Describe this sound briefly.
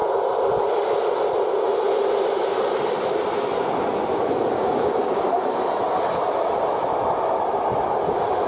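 An SM42 diesel-electric locomotive hauling passenger coaches runs past with a steady rumble.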